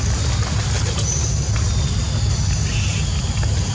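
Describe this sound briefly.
Outdoor ambience: a steady high insect drone over a low rumble, with faint scattered clicks and rustles.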